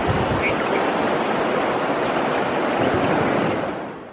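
Steady outdoor wind noise with no distinct events, a faint short chirp about a second in, fading out near the end.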